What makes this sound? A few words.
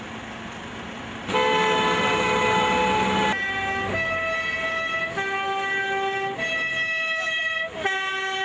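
car horn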